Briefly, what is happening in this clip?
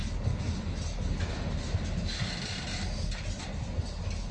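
Double-deck car-carrier freight wagons rolling slowly past at close range: a steady rumble of wheels on rail, with clicks as the wheels pass over the rail joints.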